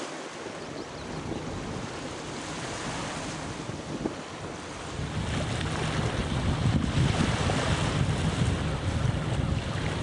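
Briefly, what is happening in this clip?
Wind blowing across the microphone over small waves washing at the water's edge.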